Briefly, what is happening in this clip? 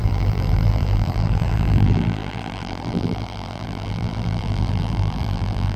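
Farm tractor's engine running steadily as its front-end loader sets a round hay bale onto a trailer.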